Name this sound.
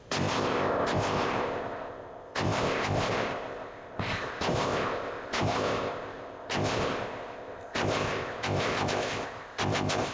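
gunshot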